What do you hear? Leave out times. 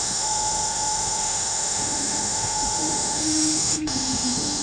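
Tattoo machine buzzing steadily as the needle works through the skin, laying outlines.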